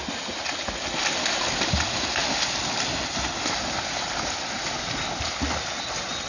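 Several swimmers racing freestyle across a pool, kicking and stroking hard: a steady rush of churning, splashing water.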